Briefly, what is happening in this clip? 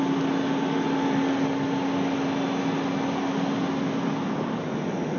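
Recovery winch and its truck engine running steadily, hauling a submerged pickup up by a strap.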